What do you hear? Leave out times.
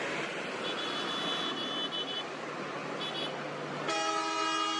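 Highway traffic: engines and tyres of passing trucks and motorbikes.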